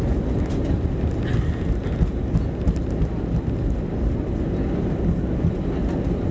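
Cabin noise of an Airbus A320 rolling along the runway after landing: a steady low rumble of the engines and the wheels on the tarmac.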